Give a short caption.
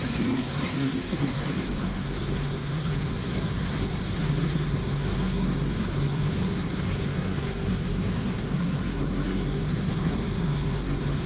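Abrasive blast cabinet running on truck engine covers.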